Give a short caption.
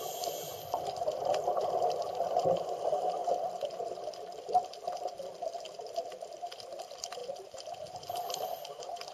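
Underwater noise of a scuba diver's exhaled breath bubbling from the regulator.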